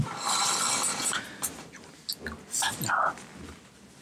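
A person's faint breathing, with small clicks and rustles.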